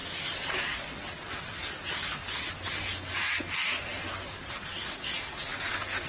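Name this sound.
fabric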